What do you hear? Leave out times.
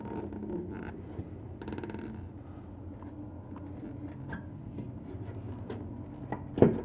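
Motorcycle fuel tank being set back onto the frame by hand and shifted to seat its locators over the rubber bumpers: quiet scraping and rubbing.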